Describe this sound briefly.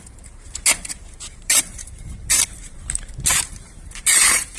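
Small wooden-handled spade digging into dry, stony soil.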